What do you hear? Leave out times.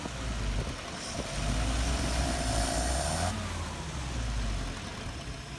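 Jeep CJ5 engine revved by hand at the carburetor throttle linkage.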